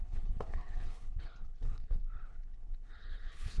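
Microphone handling noise from a handheld camera being moved: a steady low rumble with scattered soft bumps and knocks.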